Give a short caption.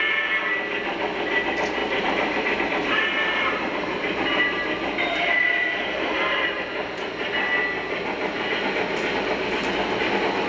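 Three-rail O-scale model train running past on its track: a steady clatter of wheels on the rails.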